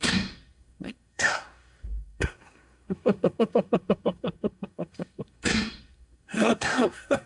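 A man laughing: two short breathy bursts and a click, then a run of rapid laughter pulses, about four a second, with another burst and more laughing near the end.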